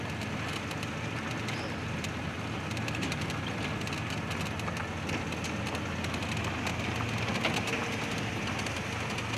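Car driving slowly on a dirt track, its engine running steadily, heard from inside the cabin, with scattered light clicks.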